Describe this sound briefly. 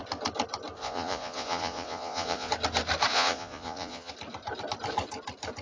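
Domestic sewing machine stitching free-motion through a quilt top and batting with the feed dogs lowered.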